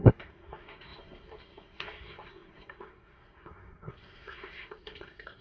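Water splashing and dripping in a plastic bucket as a small aquarium net is dipped in to scoop out fish, with scattered small clicks and a busier stretch of splashing about three and a half seconds in. A few sharp knocks open it, the loudest sounds here.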